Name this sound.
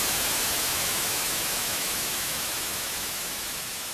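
static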